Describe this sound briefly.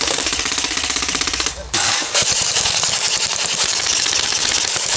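Airsoft electric rifle firing long fully automatic bursts: a fast, loud mechanical rattle.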